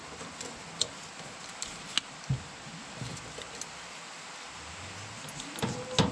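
Small metal clicks and taps of hand tools working at the end of a steel finger-wheel shaft in a corn picker's husking bed, with a thump between two and three seconds in. About six seconds in comes a louder run of metal-on-metal clanks with a brief ringing scrape.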